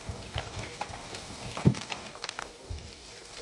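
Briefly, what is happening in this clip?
Dishes and a serving tray being gathered up from a low table.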